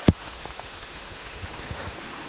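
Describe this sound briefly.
Rain falling steadily onto a river surface: a dense, even patter of drops, with a few sharper ticks of drops landing close by.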